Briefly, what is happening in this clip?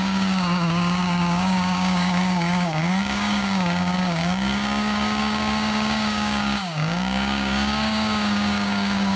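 Top-handle two-stroke chainsaw running at high revs while cutting through birch, its engine note sagging and recovering repeatedly as the chain loads up in the cut.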